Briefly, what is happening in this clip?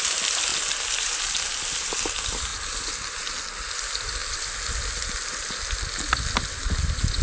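Chopped tomatoes frying in oil in a pot over a wood fire.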